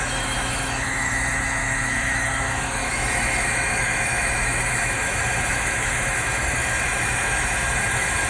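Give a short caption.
Handheld embossing heat tool running steadily, its fan blowing hot air to melt embossing powder on cardstock.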